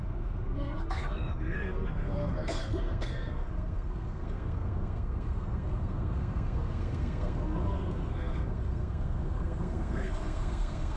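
Steady low rumble of a car's engine and tyres heard from inside the cabin while driving at road speed, with people talking over it.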